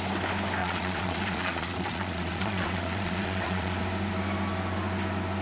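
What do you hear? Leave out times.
Diesel engines of a slow-moving track-maintenance train (ballast regulator and track machine) running steadily with a low hum, over a constant hiss as the ballast is ploughed and swept.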